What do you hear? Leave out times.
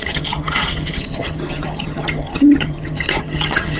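Close-miked chewing of a mouthful of thick-crusted Chicago-style pizza: wet smacking and clicking mouth sounds with some crunch of the crust.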